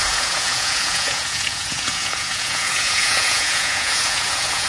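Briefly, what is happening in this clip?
Rohu fish steaks sizzling as they shallow-fry in hot oil in a metal kadai. A few light taps come from the metal spatula against the pan.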